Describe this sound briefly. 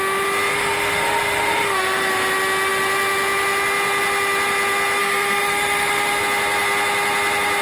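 Sport motorcycle engine running hard at high revs, heard from on the bike.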